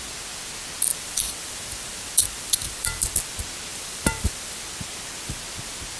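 A series of sharp clicks and taps against a glass plate as kinetic sand is pressed and pulled apart by hand, about a dozen, thickest in the middle, two of them leaving a brief glassy ring; a few faint ticks follow.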